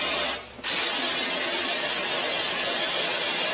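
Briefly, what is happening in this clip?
Drill-driven flexible shaft drain cleaner spinning its cable inside a drain pipe, run in stretches with the trigger released and pressed again many times. The pipe vibrates as the spinning shaft breaks up hardened grease.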